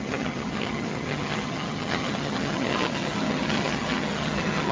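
Bank of high-horsepower outboard motors on a center-console powerboat running at speed, a steady drone over rushing spray, with repeated short slaps as the hull pounds through the chop. The engine note drops a little past the middle.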